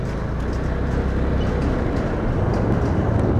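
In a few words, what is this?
road noise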